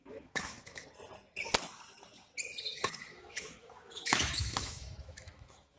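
Badminton doubles rally: sharp racket-on-shuttlecock hits about once a second, opening with a jump smash, with shoes squeaking and feet thudding on the court between shots.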